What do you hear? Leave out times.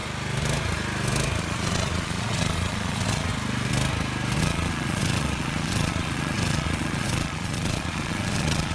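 Engine of a Generac 7,500-watt portable generator running steadily.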